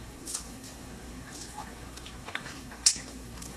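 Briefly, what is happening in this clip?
Close-up eating sounds of a sauced shrimp being pulled apart with the fingers and bitten.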